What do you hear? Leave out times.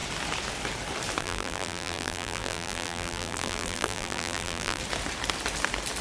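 Drizzling rain falling on surfaces.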